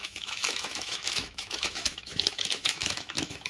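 Paper wrapping crinkling and crackling in the hands as a package of sliced cheese is opened, a quick irregular run of small crackles.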